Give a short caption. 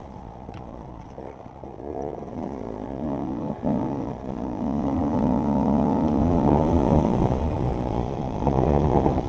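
Enduro motorcycle engine revving up and down over and over as the throttle is worked on an off-road course, sounding muffled. Two sharp knocks cut through it.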